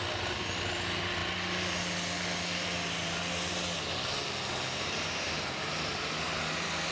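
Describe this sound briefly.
Turbocharged diesel engine of a New Holland light limited turbo pulling tractor running at full throttle on a pull.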